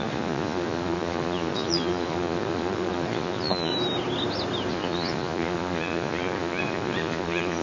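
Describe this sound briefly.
Small birds chirping and twittering off and on.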